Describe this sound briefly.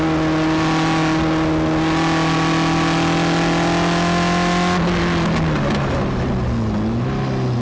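Seven-style open track car's engine heard from the cockpit at speed on a circuit.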